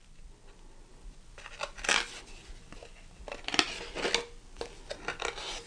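Embroidery floss strands pulled into the slits of a cardboard disc loom: several short, scratchy rasps of thread dragging against the cardboard edges, with the cardboard handled in between.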